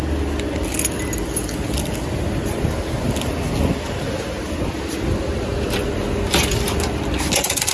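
A bunch of keys jangling in the hand while walking, over a steady low rumble. A few sharp clicks come about half a second in and again near the end.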